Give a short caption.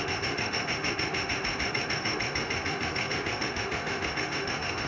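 A hole saw spinning in a CNC-converted lathe, fed automatically into a metal pipe to cut it at an angle. The saw teeth make a steady, very fast chatter with a constant high whine over it.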